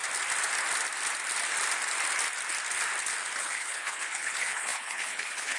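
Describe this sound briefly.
Audience applauding.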